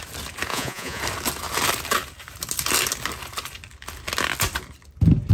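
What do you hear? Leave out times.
Green husks being torn and peeled off an ear of fresh sweet corn by hand, in a long series of irregular rips.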